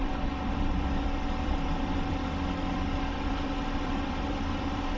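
Steady mechanical hum: a constant low rumble with two unchanging tones above it.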